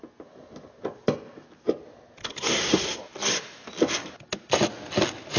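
Cordless power driver tightening the mounting screws of a mud flap into the fender, run in a string of short trigger bursts, the longest about a second long near the middle, then several quick ones.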